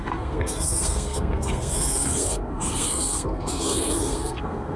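Aerosol spray-paint can hissing in four bursts of about a second each, with short gaps between, as a graffiti outline is sprayed onto a metal train wagon. A low steady rumble runs underneath.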